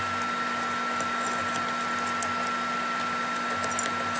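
Small metallic clicks and taps from handling the clamps and brass workpiece on the faceplate of an antique watchmaker's lathe: one at the start, one about halfway, and a few near the end, over a steady faint hum.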